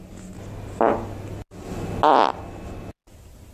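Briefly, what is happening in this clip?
A rapid string of fart sounds.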